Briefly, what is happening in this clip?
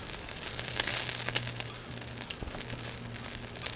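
Bone-in chicken sizzling and crackling in olive oil on a hot griddle plate over a single gas burner.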